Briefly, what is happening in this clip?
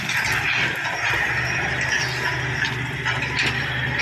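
SD16 crawler bulldozer and a tracked excavator running steadily while they clear brush. Irregular short high squeaks and clatters sound over the engines, typical of steel crawler tracks and blades working through brush.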